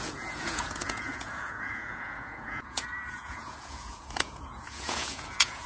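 Rain pattering on a fishing umbrella, with a few sharp ticks, and crows cawing in the background.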